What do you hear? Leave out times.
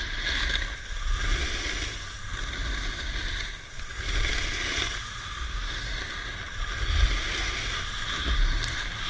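Edges of skis or a board scraping and swishing through freshly groomed corduroy snow in linked turns.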